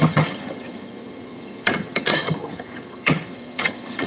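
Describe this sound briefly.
2006 EZ-GO electric golf cart: clicks and knocks from its controls.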